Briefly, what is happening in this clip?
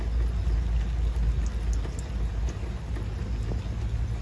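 Rain falling, with water dripping from the underside of a car onto wet asphalt in scattered small ticks, over a steady low rumble.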